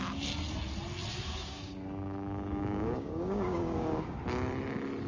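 Nissan 240SX's CA18DET turbocharged four-cylinder engine running hard. The revs climb, hold, rise and fall quickly about halfway through, dip briefly, then hold again.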